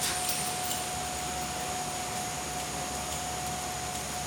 Porto, Praça da Batalha - hollow building
construction works on one of the buildings at Praça da Batalha. only the front of the building is still standing. rest is an empty shell. the sounds of demolition echo around the whole district.
Porto, Portugal, 30 September 2013